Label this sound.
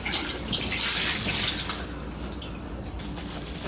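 water tap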